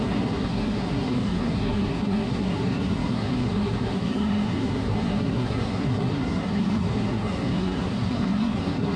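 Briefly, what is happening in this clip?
Mobile crane engine running steadily during a lift, a continuous hum.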